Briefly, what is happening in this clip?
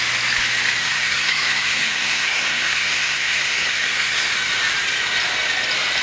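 Battery-operated TrackMaster toy trains running on plastic track: a steady small-motor whir with the wheels and gearing rattling.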